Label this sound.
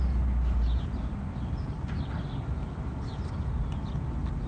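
bird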